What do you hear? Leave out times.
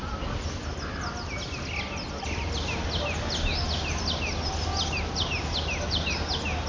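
Country chicken chicks peeping.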